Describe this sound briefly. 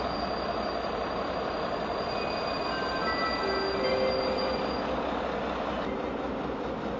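A class 749 'Bardotka' diesel locomotive and its passenger train approach, with a steady running noise that slowly grows louder.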